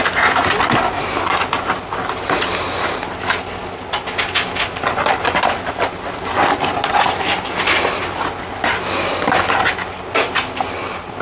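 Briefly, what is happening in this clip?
A cat scuffling with a cardboard tube and a sneaker on a tile floor: scattered light scratches, taps and rustles as her claws catch and scrape.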